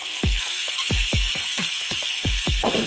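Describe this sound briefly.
Prawn masala sizzling and bubbling in a steel pan.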